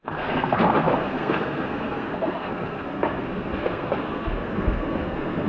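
Whitewater rapid rushing, a steady wash of water with sharp splashes about a second in and again a little past three seconds.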